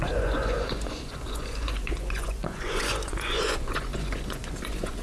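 Two people biting into and chewing khinkali, Georgian meat dumplings: soft wet mouth sounds with many small clicks, and a couple of louder noisy bites about three seconds in.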